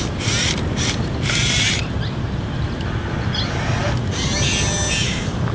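Huina 1551 remote-control excavator's small electric gear motors whining in a string of short bursts, some rising in pitch, as its tracks climb the rock and its long boom shifts. A gear rattle runs under the whine, and a longer whine comes near the end.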